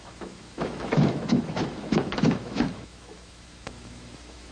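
A run of about eight irregular thuds and taps over two seconds, then a single faint tick.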